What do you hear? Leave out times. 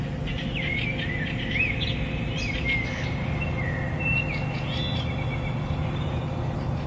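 Small birds chirping and singing in woodland: scattered short high chirps.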